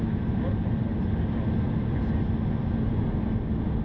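Steady cabin noise inside an Embraer 170 airliner on approach: the underwing turbofan engines' even drone with a constant low hum, over the rush of air along the fuselage.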